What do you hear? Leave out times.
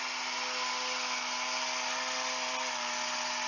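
Turbosawmill Model 8 swing-blade portable sawmill running, its 13-horsepower motor holding a steady note while the circular blade makes shallow skim cuts along a log.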